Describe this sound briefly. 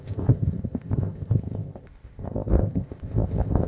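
Wind buffeting the microphone, a gusting rumble that keeps rising and falling.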